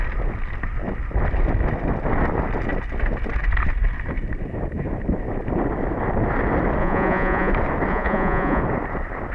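Downhill mountain bike descending a dry dirt trail at speed: tyres on loose dirt and the bike rattling and knocking over bumps, under steady wind buffeting on the microphone.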